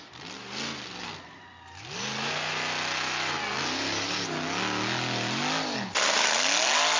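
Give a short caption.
Rock bouncer buggy engines revving hard under full throttle.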